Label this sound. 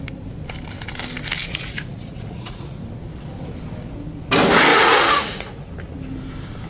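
breath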